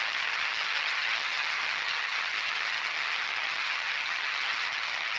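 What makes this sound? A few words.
audience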